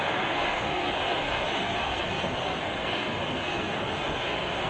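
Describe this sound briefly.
Steady hiss of steam escaping from a 1914 Rumely 20-60 steam traction engine standing with steam up.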